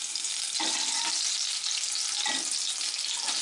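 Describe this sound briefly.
Green chillies frying in hot oil in a pot, a steady sizzle with a spatula stirring through them a few times.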